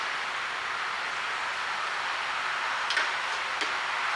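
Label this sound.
allen key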